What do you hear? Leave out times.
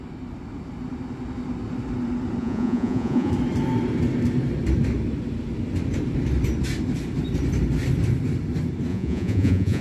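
A freight train approaching and passing: the steady drone of a diesel hood locomotive grows louder.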